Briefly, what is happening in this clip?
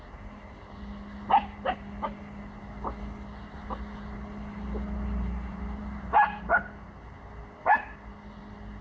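Pomsky puppy barking: short sharp barks, singly and in quick pairs and threes.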